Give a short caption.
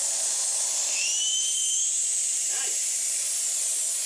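Compressed air hissing loudly and steadily into a motorcycle rear tire through a valve stem with the core removed, inflating it to seat the tire beads on the rim.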